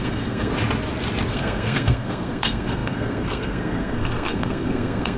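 A few faint, sharp clicks and taps from a smartphone and a small precision screwdriver being handled as the phone's bottom screws are refitted. Several of them fall close together about two-thirds of the way through.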